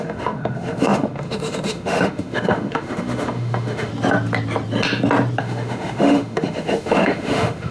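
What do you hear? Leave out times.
Wooden boards being handled on a workbench: irregular knocks and clacks as the pieces are shifted and set down, mixed with the scrape of a marking gauge along the timber.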